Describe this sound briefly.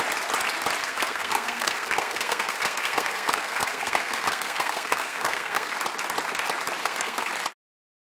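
Audience applauding, a dense patter of many hands clapping close around a phone's microphone.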